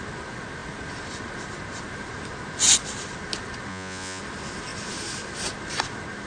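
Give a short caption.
Hobby knife cutting through layered craft foam on a wooden block: scattered short scrapes and sharp clicks, with a few brief louder scraping strokes, over a faint steady hum.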